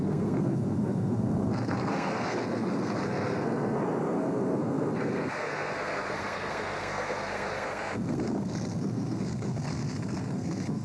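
A steady rushing, rumbling noise. It changes in tone about one and a half seconds in, again about halfway through, and once more about two-thirds of the way through.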